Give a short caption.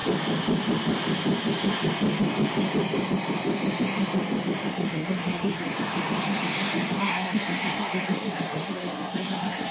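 Dubbed recording of a full-size steam-hauled freight train running.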